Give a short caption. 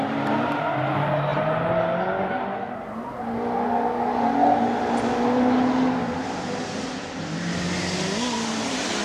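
Drift cars' engines revving, the pitch rising and falling.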